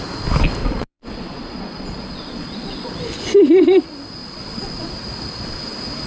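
Steady high-pitched insect drone from the surrounding jungle. A short thump comes about half a second in, and a brief loud warbling call with a wobbling pitch about three and a half seconds in.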